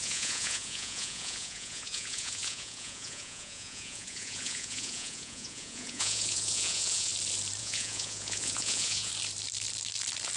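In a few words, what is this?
hose water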